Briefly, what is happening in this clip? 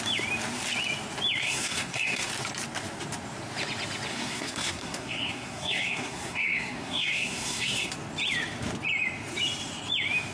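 A small songbird chirping over and over.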